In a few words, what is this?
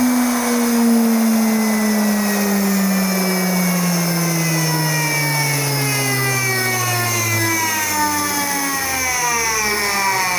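electric motor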